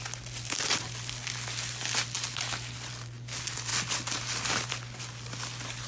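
Clear plastic bubble-wrap packaging being torn open and crinkled by hand: irregular crackling and rustling, loudest about half a second in.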